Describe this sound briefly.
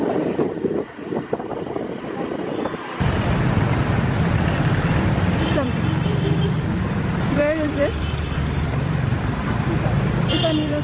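Street traffic: engines of passing motorbikes and cars.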